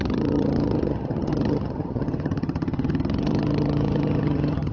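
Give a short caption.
ATV engine running while riding.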